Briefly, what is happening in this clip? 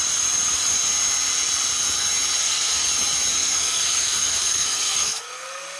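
Angle grinder cutting through a metal strut of a car seat frame, the motor's whine pulled down under load.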